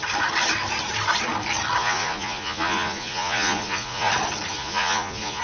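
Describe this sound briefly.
A cow being milked by hand.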